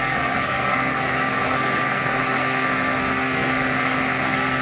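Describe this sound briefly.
Self-propelled snap bean harvester running steadily.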